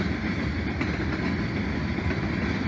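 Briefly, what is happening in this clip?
Freight train of covered hopper cars rolling past: a steady rumble of wheels on rail that does not let up.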